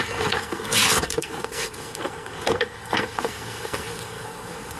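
The hard plastic top cover of a Predator 3500 inverter generator being handled and set down on the frame. A short scrape comes about a second in, then a few sharp plastic knocks, the last a little past three seconds in.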